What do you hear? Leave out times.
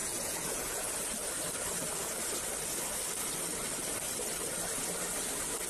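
Steady rushing of a small flowing stream.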